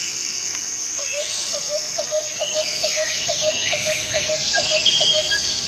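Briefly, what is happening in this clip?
Forest ambience: many birds chirping and calling over a steady high drone of insects.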